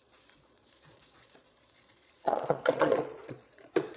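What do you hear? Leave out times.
Kitchen clatter of dishes, pans and utensils being handled and set down.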